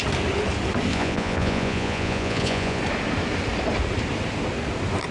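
Airport moving walkway running under a rider and her luggage: a steady low rumble with scattered clicks and knocks.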